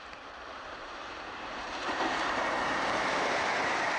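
Class 45 'Peak' diesel locomotive approaching at speed with a passenger train. Its engine grows steadily louder and becomes loud about two seconds in as it passes, with a steady high whine over the rush of the coaches going by.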